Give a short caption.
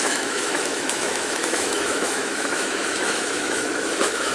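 Steady rushing noise of wind and rain in a storm.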